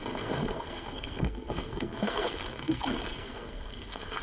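Scattered knocks and clicks on a kayak over light water noise, while a freshly landed pike is handled aboard.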